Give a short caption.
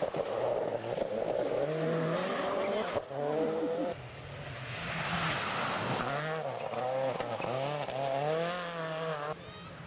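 Three turbocharged four-cylinder World Rally Cars, among them a Peugeot 206 WRC and a SEAT Córdoba WRC, pass at speed one after another on a snow-covered stage. Each engine revs up and down as it goes through the gears, over a rushing hiss from the tyres.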